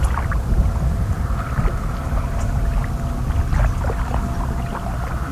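Wind rumbling and buffeting on the microphone, with a few faint light ticks above it.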